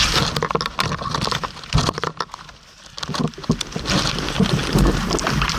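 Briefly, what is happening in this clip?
Water sloshing and splashing against a kayak's side, with many irregular knocks, clicks and rattles of a landing net and gear being handled at the hull.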